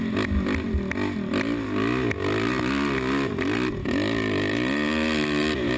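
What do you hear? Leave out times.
Dirt bike engine heard close up from the bike, revving up and down again and again as the rider accelerates, shifts and backs off around a motocross track.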